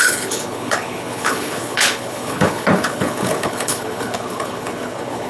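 Scattered small clicks, scrapes and rustles of hands twisting plastic wire nuts off the wire splices of a ceiling light fixture and handling the wires, about eight short sounds in the first four seconds, the loudest near three seconds in, then only a faint steady hum.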